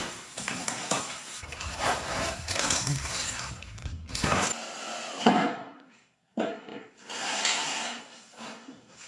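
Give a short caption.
A flat-pack cabinet being unpacked and assembled: cardboard packaging rustles and tears, and the board panels are shifted and knocked.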